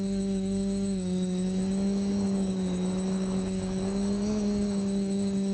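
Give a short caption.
TBS Discovery quadcopter's electric motors and propellers humming steadily, heard from its onboard camera, with a thin high whine above.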